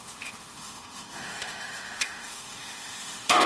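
Light clicks and scraping of a hand crimping tool working a wire connector on the terminals of an air conditioner's Copeland scroll compressor, with one brief louder clatter near the end.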